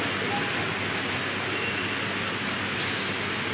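Steady, even background noise of a large hall full of people, with a faint low hum and no distinct voices or events.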